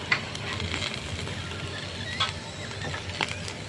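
Metal grill tongs clicking against a wire grilling rack over a charcoal fire: a few light, separate taps over a low, steady background.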